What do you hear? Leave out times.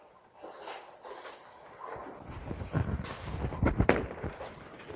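Legends Pure Diamond bowling ball rumbling down the lane into the pins.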